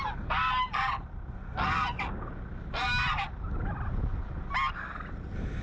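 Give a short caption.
Domestic geese honking repeatedly, short honks in irregular bursts with brief pauses between them.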